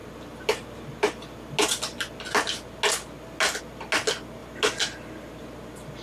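Paper label being peeled slowly off a cardboard box: about a dozen sharp, irregular little clicks and ticks as the adhesive lets go under the fingers, stopping a couple of seconds before the end.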